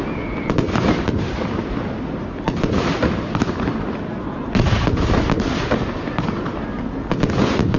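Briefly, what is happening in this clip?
Fireworks display: aerial shells bursting in quick, uneven succession over a continuous crackle, with no pause between bangs.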